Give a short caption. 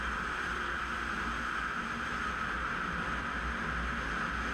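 Snowmobile running steadily while under way on a trail, a continuous engine drone that swells a little in level now and then.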